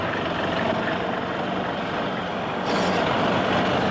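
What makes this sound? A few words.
motorcycle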